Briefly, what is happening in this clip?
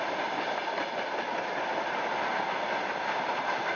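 Freight train of boxcars and tank cars rolling past at speed: a steady noise of steel wheels running over the rails.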